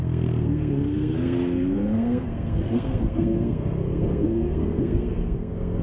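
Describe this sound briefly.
Honda CR85 two-stroke dirt bike engine running hard under acceleration, its pitch rising again and again as it revs up and changes gear.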